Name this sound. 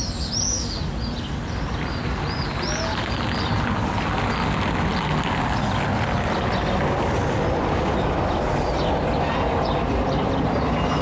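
birds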